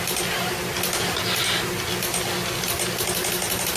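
Computer keyboard keys being pressed to step through a BIOS menu: a few scattered clicks, then a quick run of presses in the last second.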